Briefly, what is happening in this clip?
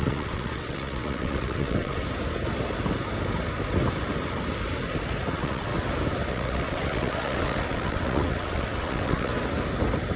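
Yamaha motorcycle cruising steadily at about 40 km/h: engine running at a steady pace, under heavy rush of wind and road noise on the microphone.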